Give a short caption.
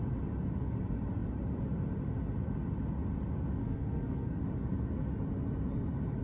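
Steady cabin noise of a Boeing 737 MAX 9 in the air, a deep even rumble of CFM LEAP-1B engines and airflow heard from inside the cabin, with a faint steady hum above it.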